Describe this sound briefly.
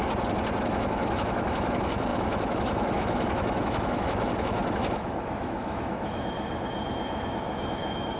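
Class 33 'Crompton' diesel locomotive.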